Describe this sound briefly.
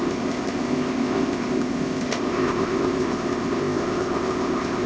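Topwit glass electric kettle heating water, with a steady low rumble as small bubbles form on the heating plate; the water is well on its way to the boil but not yet simmering.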